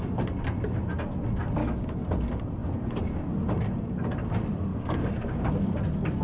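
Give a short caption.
Small mine trolley train running on rails: a steady low rumble with frequent irregular clacks and knocks from the wheels and cars.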